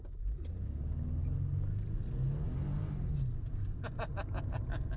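Nissan 300ZX twin-turbo V6 heard from inside the cabin, accelerating hard. Its pitch rises for about two and a half seconds, then drops. A short burst of laughter comes near the end.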